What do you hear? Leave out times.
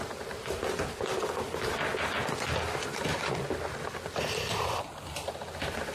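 Kittens playing on a wooden floor and in a cardboard box.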